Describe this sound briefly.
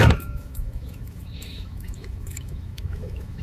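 Handling noises as a largemouth bass is unhooked: metal jingling and clinking of lure hooks and a tool.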